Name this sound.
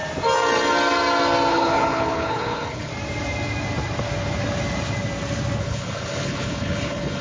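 freight train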